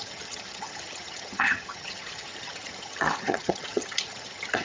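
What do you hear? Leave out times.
Irregular light knocks and clicks, clustered in several busy spells, over a steady background hiss.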